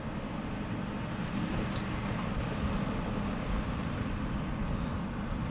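Airbus A330's twin jet engines at takeoff thrust, a steady, rough low rumble as the airliner climbs away just after liftoff.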